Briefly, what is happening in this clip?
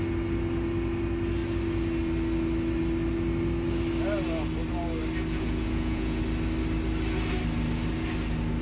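Edmiston hydraulic circular sawmill running, its large circular blade cutting through a log on the carriage.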